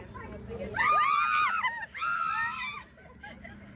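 A woman screaming: two long, high-pitched screams, one after the other, starting about a second in.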